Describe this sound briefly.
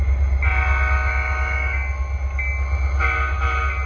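Model diesel locomotive's sound-decoder horn blowing over a steady low hum.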